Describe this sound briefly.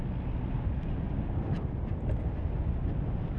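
Wind buffeting the microphone of a chest-mounted action camera on a moving road bicycle, mixed with tyre and street traffic noise.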